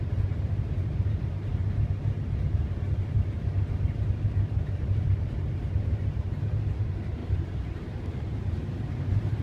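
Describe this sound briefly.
Class 31 locomotive's English Electric 12SVT V12 diesel idling.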